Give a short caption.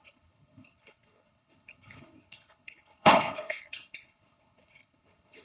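Close-miked eating sounds: chewing and wet mouth clicks and smacks as chicken and rice are eaten by hand, in short scattered bursts.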